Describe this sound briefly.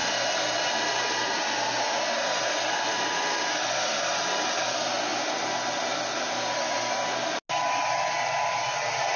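Handheld hair dryer blowing steadily with a faint motor whine, drying freshly applied photo emulsion on a silk-screen mesh.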